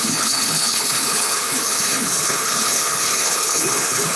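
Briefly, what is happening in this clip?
Water pouring from a glass waterfall-spout basin faucet into a sink.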